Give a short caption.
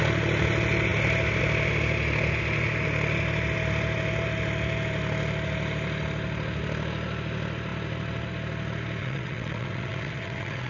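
John Deere 5050D tractor's three-cylinder diesel engine running steadily under load while pulling a laser land leveler through dry soil.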